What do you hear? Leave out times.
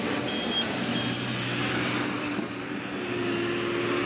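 New Holland crawler excavator's diesel engine running under load as the machine tracks over a steep dirt bank. A travel alarm beeps steadily and now and then the tracks clank.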